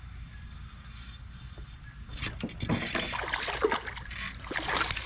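A hooked bass thrashing and splashing at the water's surface beside a kayak, a rapid, irregular run of splashes that starts about two and a half seconds in, over a steady low rumble.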